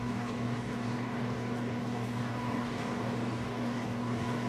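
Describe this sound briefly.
2003 Maytag Performa top-load washer in its spin cycle: a steady motor hum with the belt drive and inner tub running quietly.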